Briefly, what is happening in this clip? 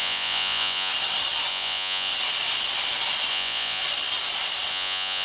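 Sawmill band saw running and sawing through a timber log: a steady high whine over dense sawing noise.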